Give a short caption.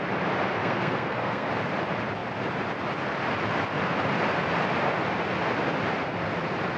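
Cumbre Vieja volcano erupting: a steady, unbroken roar from the vent as the ash column pours out of the cone.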